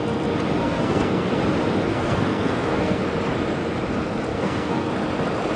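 Ocean surf breaking and washing over shoreline rocks in a steady rush, with wind on the microphone.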